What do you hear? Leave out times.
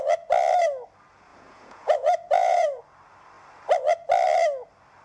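Spotted dove cooing.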